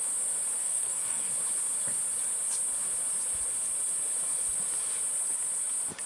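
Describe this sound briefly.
Cicadas buzzing in a loud, high-pitched steady drone.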